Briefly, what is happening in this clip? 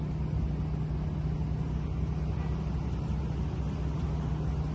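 Heavy diesel trucks running, a steady low engine drone.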